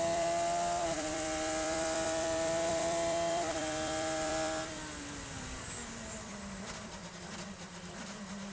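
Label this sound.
race car engine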